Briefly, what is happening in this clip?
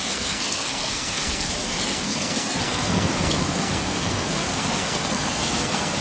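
Heavy rain falling steadily, with low thunder rumbling again and again.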